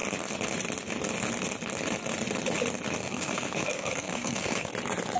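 Ajanta ground fountain firework (anar) burning: a steady rushing hiss of spraying sparks with fine crackling.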